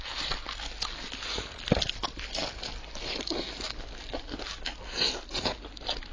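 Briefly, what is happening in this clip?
Crunching and crackling of a crisp fried pancake wrap being torn and bitten, with chewing and the crinkle of plastic gloves handling it; many quick crackles throughout.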